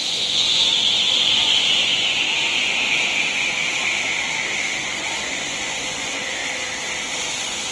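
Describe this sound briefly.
An 18 mm black smoke bomb burning, with a steady hiss of smoke jetting out.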